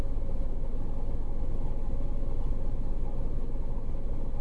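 Car engine idling, heard from inside the stationary car's cabin as a steady low rumble.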